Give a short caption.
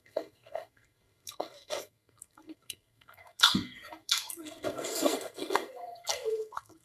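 A person chewing a mouthful of mutton, rice and squash leaves eaten by hand: irregular short smacks and chews with brief silent gaps between them.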